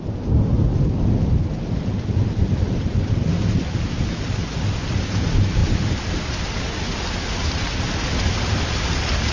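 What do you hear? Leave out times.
Steady heavy rain.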